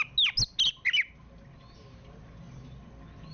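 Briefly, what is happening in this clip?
Oriental magpie-robin of the white-bellied 'kacer poci' form singing: two loud phrases of rapid, clear whistled notes with sharp rising and falling slurs.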